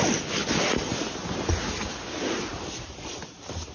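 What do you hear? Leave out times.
Nylon sleeping-bag and tent fabric rustling and rasping as someone moves about inside a small tent.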